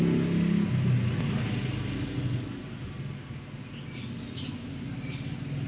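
A motor vehicle's engine rumbles low and steady, then fades away over the first two to three seconds. About four seconds in, a small bird gives several short, high chirps.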